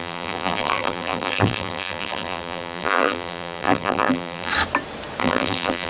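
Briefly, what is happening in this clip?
Scattered clicks, knocks and clatters as a chainsaw is refilled from a plastic fuel canister on a metal tailgate: caps opened, the canister set down and the saw handled. The sounds come irregularly.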